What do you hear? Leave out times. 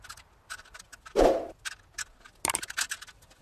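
Steel saw stand being assembled by hand.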